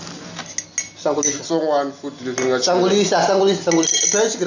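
A spoon clinking and scraping against a small metal sugar tin as sugar is spooned out, with repeated sharp clinks.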